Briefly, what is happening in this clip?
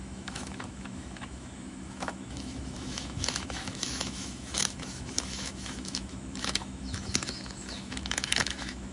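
Paper drawings and the plastic sleeves of a display folder rustling and crinkling as they are handled and turned, with irregular small clicks and taps, over a steady low hum.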